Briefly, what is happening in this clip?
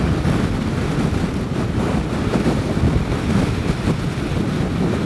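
Steady wind rush and buffeting on a helmet-mounted microphone while riding a Vespa GTS 300 scooter at road speed, with the scooter's running and road noise underneath.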